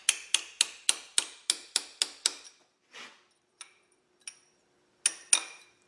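Light hammer taps on a punch, bending the lock-plate tabs over the camshaft gear bolts so the bolts can't back loose. A quick even run of about ten taps, a pause with a few faint touches, then two more taps near the end with a short metallic ring.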